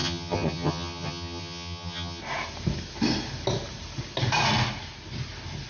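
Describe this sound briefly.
Metal fork clinking and scraping on a ceramic plate while cutting and spearing pieces of mango, with a few sharp clinks.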